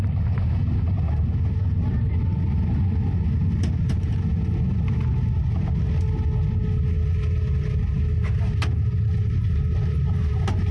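Steady low rumble heard inside the cabin of an Airbus A320 rolling along the runway after landing, from its engines and wheels, with a faint steady hum over it and a few light clicks.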